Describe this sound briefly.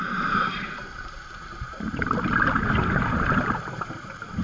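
Scuba diver's regulator breathing underwater.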